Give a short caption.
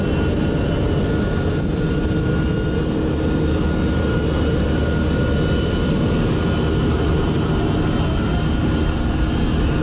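Boeing 747-200F jet engines starting: engines 3 and 4 spooling up under a steady loud jet noise.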